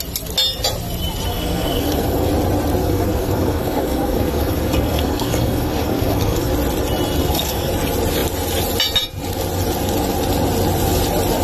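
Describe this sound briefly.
A metal spatula stirs and scrapes an egg-yolk mixture on a hot flat iron griddle. Water is poured onto the hot mixture, and it bubbles and sizzles.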